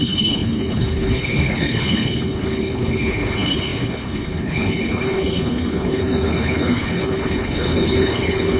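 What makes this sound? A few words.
freight train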